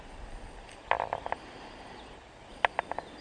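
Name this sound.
footsteps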